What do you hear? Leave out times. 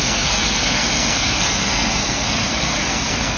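TEP70BS diesel locomotive idling with a steady low hum.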